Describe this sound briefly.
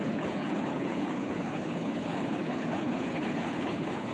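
Freight cars of a mixed freight train rolling past, the steady rumble of steel wheels on the rails.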